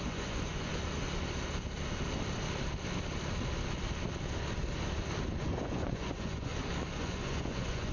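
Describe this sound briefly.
Motorcycle riding at steady speed: a constant engine hum mixed with road noise and wind buffeting the microphone.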